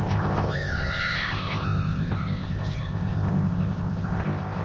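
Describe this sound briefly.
Vekoma mine train roller coaster running at speed: a steady low rumble of the train on its track, with wind buffeting the microphone.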